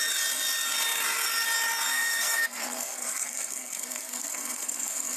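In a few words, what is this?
bandsaw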